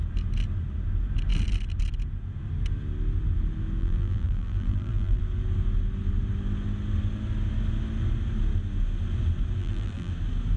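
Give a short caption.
In-cabin sound of a 2014 Subaru BRZ's 2.0-litre flat-four being driven hard around a track: a loud, steady low engine and road drone.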